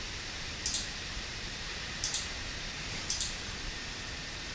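Four faint computer mouse clicks, spaced roughly a second apart, over quiet room tone.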